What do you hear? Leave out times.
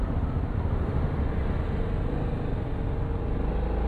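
TVS Apache RR310's single-cylinder engine running as the motorcycle is ridden away.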